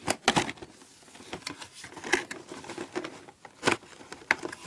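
Cardboard Funko Pop box being opened and handled: scattered taps, scrapes and crinkles of card and packaging, with a cluster of knocks right at the start and sharper ones about two and four seconds in.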